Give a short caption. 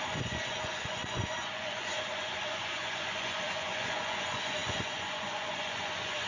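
Large vertical band sawmill ripping dry, very hard bengkirai (yellow balau) timber, a steady, even high saw noise.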